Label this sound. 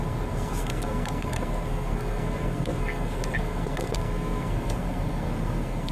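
camcorder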